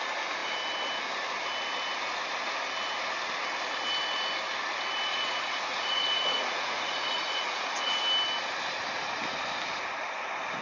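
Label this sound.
train door alarm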